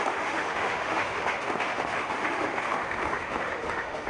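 Crowd applauding with many hands clapping, dying down near the end.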